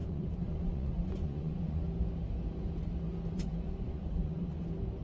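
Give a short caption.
Cabin noise of an Airbus A320 taxiing: a steady engine hum over a low rumble, with a few faint ticks.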